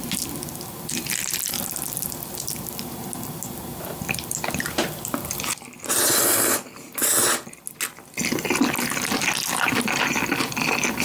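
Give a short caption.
Close-miked eating sounds: small wet chewing and clicking noises.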